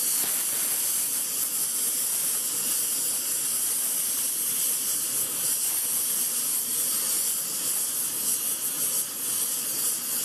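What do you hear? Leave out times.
Gas brazing torch flame burning with a steady hiss as it heats the edge of a steel hammer to braze on a hardfacing alloy.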